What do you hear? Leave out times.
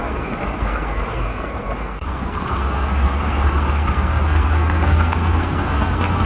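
OO gauge model freight train running along garden track: a steady rolling of small wheels on the rails and the running of the locomotive's motor.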